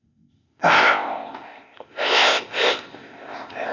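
A person sighs audibly about a second in, then takes two short, sharp breaths a little over two seconds in.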